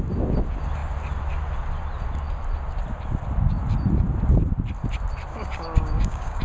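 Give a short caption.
A Doberman and a Bichon Frise playing over a steady low rumble.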